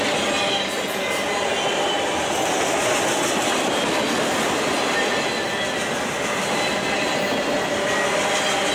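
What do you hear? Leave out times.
Autorack freight cars rolling past at close range: a loud, steady rumble and rattle of steel wheels on the rails, with thin, steady high squealing tones over it.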